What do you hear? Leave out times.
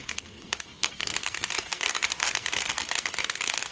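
Ground fountain fireworks hissing and crackling densely as they spray sparks, with a few sharper pops.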